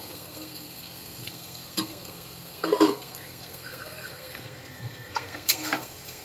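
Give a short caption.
Taro root pieces frying in masala in a metal kadhai: a steady sizzle, with irregular scrapes and clanks of a metal spatula against the pan as it is stirred, about nine sharp knocks in all.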